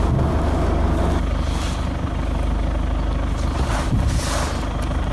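Vehicle engine idling steadily with a low, even hum, heard from inside the vehicle through an open window.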